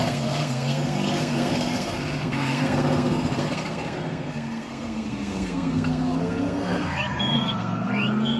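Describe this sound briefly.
A car engine revving hard and repeatedly, its pitch swinging up and down, as the car spins its rear tyres in a burnout and drift. The tyres screech and skid throughout.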